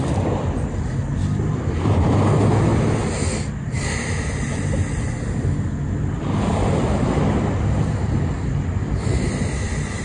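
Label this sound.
breathing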